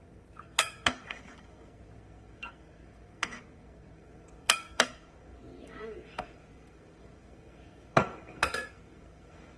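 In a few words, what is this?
spoon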